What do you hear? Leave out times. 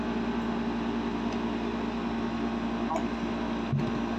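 A steady low electrical hum.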